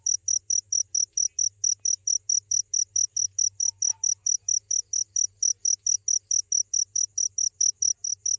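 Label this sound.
cricket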